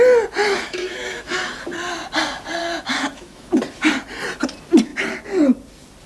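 A man gasping and moaning in short, rapid, voiced breaths, the sound of someone in distress. The gasps come in a quick run at first, then as a few sharper falling cries, and they die away near the end.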